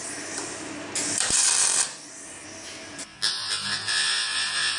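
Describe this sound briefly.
MAG welding arc crackling and sizzling as the torch runs a bead on thin steel plate, in several separate runs.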